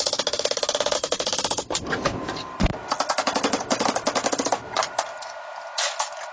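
Mallet blows on a strip of sheet metal clamped to a wooden workbench, bending it over into a flange. The blows come in quick runs of several a second and thin out to scattered hits near the end.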